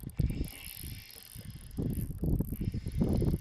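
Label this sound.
fishing reel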